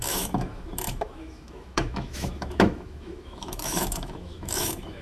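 Hand tool working the bolts that clamp a rooftop evaporative cooler's inner frame to a VW Kombi's roof, in repeated short rasping strokes with two sharp clicks, the louder a little under three seconds in. The bolts draw the frame up so it presses the cooler's rubber seal and holds firm.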